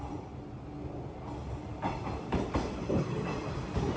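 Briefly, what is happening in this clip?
JR 185 series electric multiple unit approaching and passing close by.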